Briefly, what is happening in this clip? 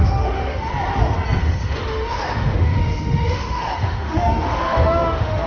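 Basketball bouncing on a hardwood gym floor during play, with players' and spectators' voices carrying through a large gym hall.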